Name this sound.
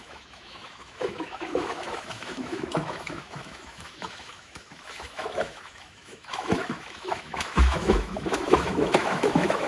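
water splashing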